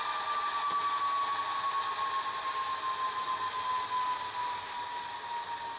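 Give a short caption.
ESU LokSound sound decoder in an N-scale Alco DL-109 model playing its diesel engine sound through the model's tiny speaker, winding down.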